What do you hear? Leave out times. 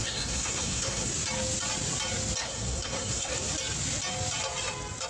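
Metal spatula rapidly clattering and scraping on a large flat tawa griddle as chopped vegetables are tossed and chopped in frying oil, over a steady sizzle.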